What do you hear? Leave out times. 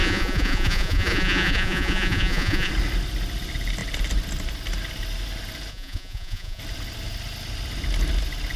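BMW R1200GS Adventure's boxer-twin engine running as the bike rides a rough dirt track, with a low rumble throughout.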